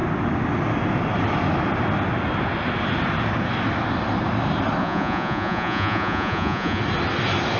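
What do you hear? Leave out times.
Boeing 737 MAX 8's CFM LEAP-1B turbofans at approach power as the airliner comes in on final approach and passes close by: a loud, steady jet rumble and rush.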